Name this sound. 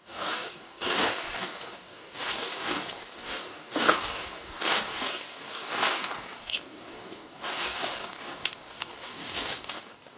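paper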